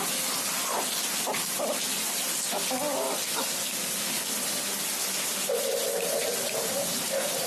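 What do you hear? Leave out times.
Free-range village hen clucking in short runs over steady rain.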